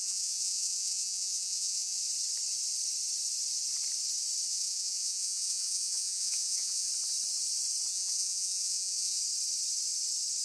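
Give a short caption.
Dense, steady, high-pitched chorus of summer insects, unchanging throughout, with faint scattered small clicks beneath it.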